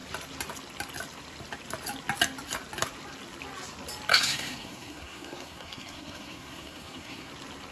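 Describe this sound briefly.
A slotted metal spatula scraping and clinking against a metal kadai as chicken pieces and a thick ground masala paste are stirred and turned, with irregular knocks and the wet mixture squelching.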